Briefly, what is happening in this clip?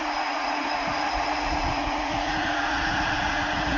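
Electric deep-drop fishing reel's motor whining steadily as it winds a fish up from deep water.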